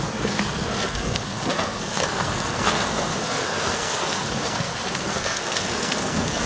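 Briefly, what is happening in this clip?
Geyser inside a cave steaming and churning its water, a steady rushing noise that does not let up.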